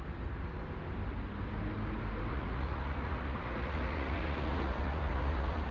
Central Area, Cluj-Napoca, Rumänien - Cluj, taxi stand, street traffic and passengers
On the street at a taxi stand. The sounds of passing by traffic, parking and going taxi's and passengers walking and talking.
international city scapes - topographic field recordings and social ambiences
17 November 2012, 13:00